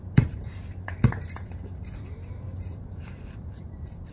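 A basketball bouncing twice on a concrete driveway, about half a second and a second and a quarter in, as it is dribbled; after that only faint background.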